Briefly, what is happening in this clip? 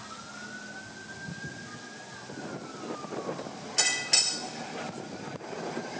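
A Glasgow Corporation double-deck electric tram approaching on street track.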